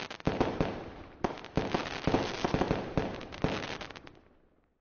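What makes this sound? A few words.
fireworks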